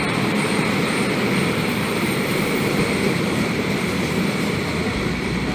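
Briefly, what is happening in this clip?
Vintage FS Centoporte passenger coaches of a steam-hauled train rolling past on the rails, a steady rumble of wheels and running gear.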